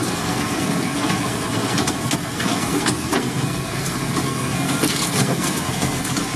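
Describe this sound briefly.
Volkswagen Transporter T3 van driving slowly on a rough dirt track, heard from inside the cabin: a steady engine and road drone with scattered sharp clicks and knocks over the bumps.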